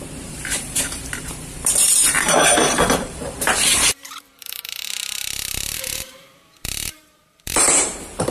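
Metal clinks and knocks as a bicycle hub, its 6000 cartridge bearing and a threaded rod are handled while the bearing is being fitted. There is a cluster of clinks about one and a half to three and a half seconds in, then the sound drops out briefly, and a sharp knock comes near the end.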